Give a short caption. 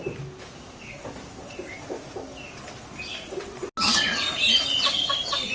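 Birds chirping.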